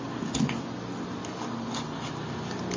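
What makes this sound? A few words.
watch case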